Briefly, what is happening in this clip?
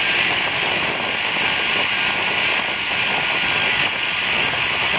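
Twin Otter's two Pratt & Whitney PT6A turboprop engines running on the ground.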